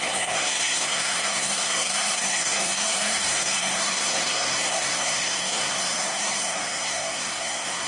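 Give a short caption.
A single-car KiHa 120 diesel railcar pulling away, its diesel engine rising in pitch as it accelerates.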